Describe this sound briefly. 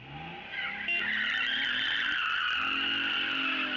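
Rear-wheel-drive Opel Omega sedan spinning donuts.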